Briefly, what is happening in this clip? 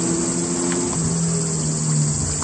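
Steady high-pitched drone of insects from the lakeside trees.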